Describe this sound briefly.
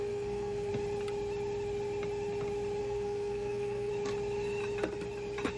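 A steady, pitched machine hum runs throughout.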